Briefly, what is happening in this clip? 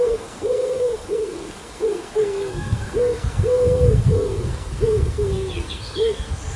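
Pigeon cooing in three repeated phrases of low coos, each phrase opening with a longer coo.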